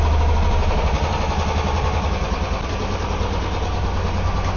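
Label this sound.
motorcycle engine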